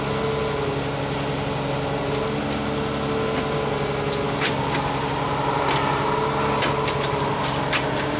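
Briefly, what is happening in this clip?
Excavator's diesel engine running steadily under hydraulic load, with scattered sharp cracks and creaks of wood as a wind-damaged timber wall is shifted back into place.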